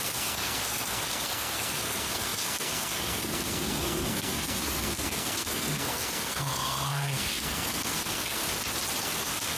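Heavy rain falling steadily, hissing and pattering on hard surfaces close by, with a low rumble of thunder swelling in the middle.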